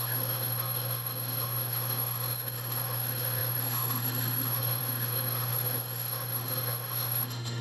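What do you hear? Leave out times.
Metal lathe running with a steady motor hum while a boring bar cuts the bore of a metal adapter plate.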